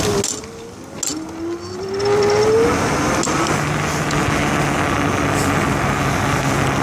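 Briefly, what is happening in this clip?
Bicycle ride recorded from the moving bike: a steady rush of rolling and wind noise on the microphone.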